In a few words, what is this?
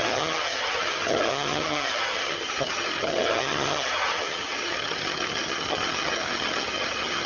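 chainsaw, log splitter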